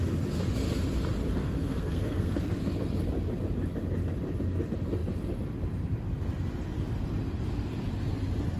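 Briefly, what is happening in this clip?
Loaded freight cars rolling past on steel rails in a steady, heavy rumble of wheels and trucks.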